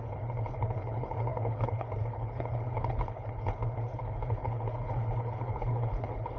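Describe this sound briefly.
Steady rumble of wind and road noise picked up by a handlebar-mounted GoPro on a bicycle riding along pavement.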